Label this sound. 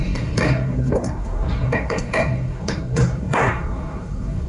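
screwdriver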